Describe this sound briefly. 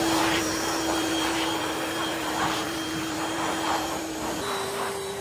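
Handheld electric power tool running.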